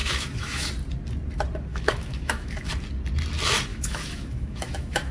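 Plastic spice packaging rustling and crinkling in a few short bursts as it is handled, with scattered small clicks and taps of containers.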